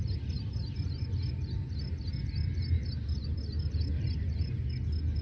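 Outdoor dawn ambience: insects chirping in a steady high pulse of about four to five a second, with a few faint bird chirps over a low steady rumble.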